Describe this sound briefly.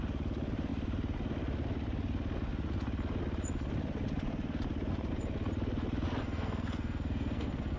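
Husqvarna 450 dirt bike's four-stroke single-cylinder engine running steadily as the bike is ridden over a rocky trail.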